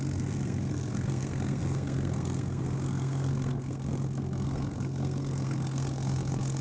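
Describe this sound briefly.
Supermarine Spitfires taxiing past one after another, their V12 piston engines running steadily at low taxi power with a loud, even low drone.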